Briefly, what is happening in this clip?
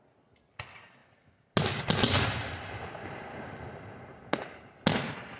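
Aerial firework shells bursting: a series of sharp bangs.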